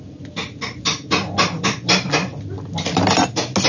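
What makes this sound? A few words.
scraping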